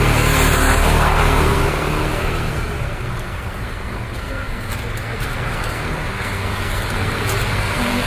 Jinzhou St., Zhongshan Dist. - Soundwalk
Walk from the MRT station to start, Walking on the street, Various shops voices, Traffic Sound, Binaural recordings, Zoom H4n+ Soundman OKM II
Taipei City, Taiwan